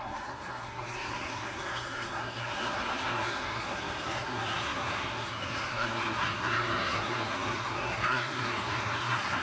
Silverstone Circuit, Towcester, UK - British Motorcycle Grand Prix 2017 ... moto grand prix ...
moto grand prix ... free practice four ... Becketts Corner ... open lavaliers clipped to a chair seat ... all sorts of background noise from helicopters to commentary ... needless to say it's a wee bit noisy ...
26 August 2017